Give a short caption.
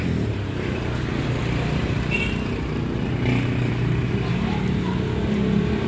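Street traffic: motor vehicle engines running and passing, steady throughout.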